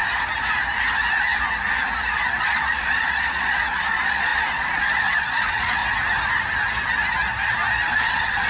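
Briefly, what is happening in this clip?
A huge flock of snow geese calling as it circles overhead, a continuous din of countless overlapping honks.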